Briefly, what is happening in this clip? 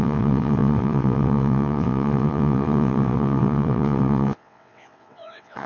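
Steady road and engine rumble inside a moving car's cabin.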